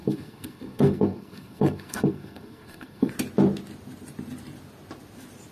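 Irregular clicks and knocks of hard plastic as the trigger switch and its wiring are worked loose from the opened housing of a corded hammer drill, the loudest about a second in and again about three and a half seconds in.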